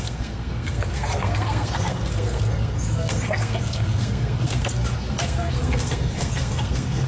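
Pit bull chewing and tearing at a raw whole chicken: irregular wet clicks and crunches from its jaws, over a steady low rumble.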